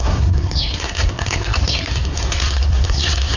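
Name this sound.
bird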